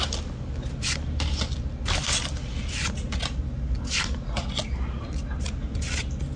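Pokémon trading cards being flipped one at a time from the front to the back of a small hand-held stack. Each card gives a short slide or snap against the others, a dozen or so at uneven intervals.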